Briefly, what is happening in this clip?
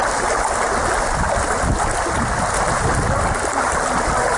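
Steady rushing of water in a swimming pool, with light splashing as a swimmer moves through it.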